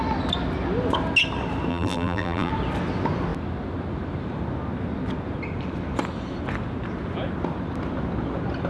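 Tennis balls being struck by rackets and bouncing on the court: a few sharp knocks at irregular gaps, two of them close together about a second in. Underneath runs a steady background noise with faint voices.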